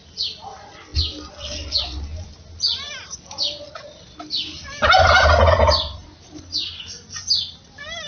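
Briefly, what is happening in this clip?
Newborn kittens crying.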